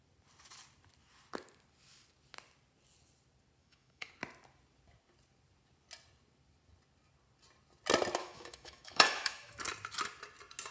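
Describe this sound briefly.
Hands working soft clay and slime out of plastic toy containers: scattered small clicks and handling noises.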